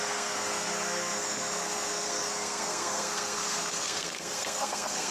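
Steady hiss and hum of a snowmaking fan gun blowing snow. About three and a half seconds in comes a run of clicks and scrapes as skis slide across a box feature. The sound cuts off suddenly near the end.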